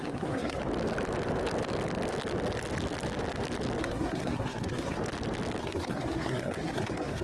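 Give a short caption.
Wind rushing over the microphone on a moving motorcycle, with the 2007 Triumph Sprint ST 1050's three-cylinder engine running steadily underneath.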